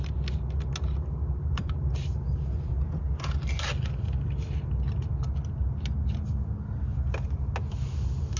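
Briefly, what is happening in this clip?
Scattered small clicks and rattles of cable plugs being handled and pushed into the sockets of a portable autopilot's control module, over a steady low hum.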